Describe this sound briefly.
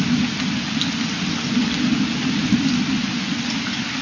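Thunder rumbling over steady rain.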